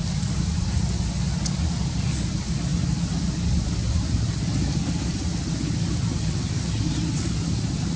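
A steady low rumble at an even level, with a few faint high ticks scattered through it.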